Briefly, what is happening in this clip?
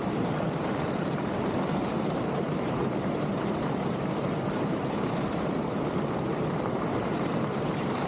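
Claas Lexion 8800 combine harvester harvesting corn, heard close to its corn header: a steady, dense noise of stalks being drawn in and snapped off over the machine's running drives, unchanging throughout.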